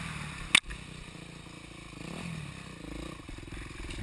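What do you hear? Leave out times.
Off-road dirt bike engine revving up and down over and over as the throttle is opened and closed along a twisting trail.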